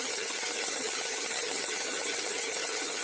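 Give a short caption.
Homemade wind-driven bird scarer spinning fast, its fan-blade rotor whipping a striker against a tin can in a steady, continuous rattling clatter meant to frighten sparrows from rice fields.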